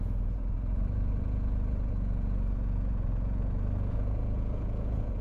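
Motorcycle engine running steadily at low revs while the bike rolls slowly through town traffic, a constant low hum with no rise or fall in pitch.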